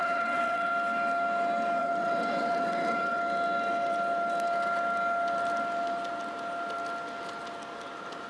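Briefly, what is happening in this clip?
Large-scale garden railway model electric locomotive running close by.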